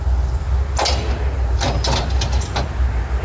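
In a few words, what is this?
sawmill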